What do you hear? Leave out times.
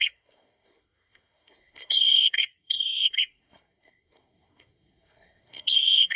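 A caged prenjak calling loudly and over and over: pairs of sharp whistled notes, each holding one pitch briefly before dropping sharply.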